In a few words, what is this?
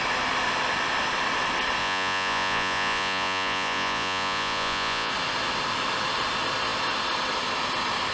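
blower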